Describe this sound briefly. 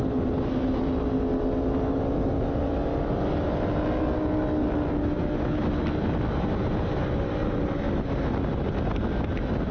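Race motorcycle's engine at speed, recorded on board. Its pitch climbs under acceleration and drops back several times, over heavy wind noise on the microphone.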